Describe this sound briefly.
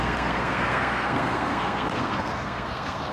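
Tennis ball struck by rackets in a baseline rally.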